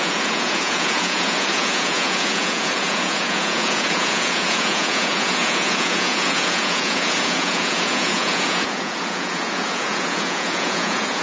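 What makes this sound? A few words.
background noise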